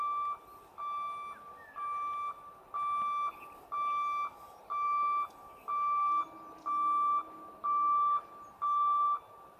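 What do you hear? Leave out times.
Level-crossing warning alarm beeping.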